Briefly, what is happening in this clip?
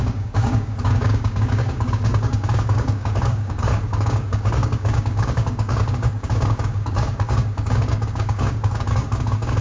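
Turbocharged car engine idling steadily, heard close to the exhaust tip, with a low, even note and no revving.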